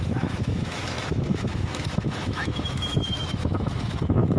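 Heavy wind buffeting the microphone over a low rumble, with a short high whistled tone about three seconds in.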